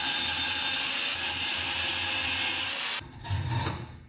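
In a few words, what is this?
power tool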